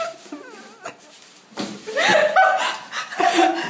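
A woman laughing, quietly at first and then louder from about two seconds in.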